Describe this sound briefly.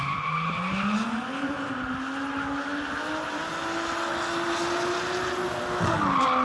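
Mazda RX-7 with a swapped Toyota 1JZ-VVTi straight-six engine drifting: the engine revs up and down over and over as the throttle is worked through the slides, while the rear tyres squeal.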